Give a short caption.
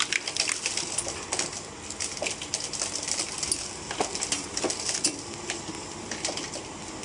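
Steel tracks of a Caterpillar 374 excavator crunching and creaking over wooden timbers laid on the road: a dense, continuous crackling with scattered sharp knocks.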